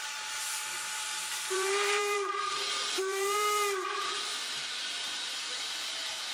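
Norfolk & Western No. 475, a 4-8-0 steam locomotive, sounds two short blasts on its steam whistle, each sagging slightly in pitch as it cuts off. Two short blasts are the standard railroad signal that the train is about to move off. Steam hisses steadily under and around the blasts.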